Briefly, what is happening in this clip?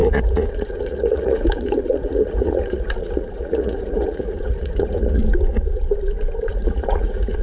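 Underwater sound picked up by a camera mounted on a speargun.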